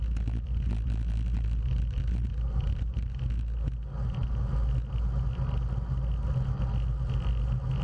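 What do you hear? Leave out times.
Steady low rumble of wind buffeting a bike-mounted camera's microphone at racing speed, with road bikes' tyre noise on asphalt.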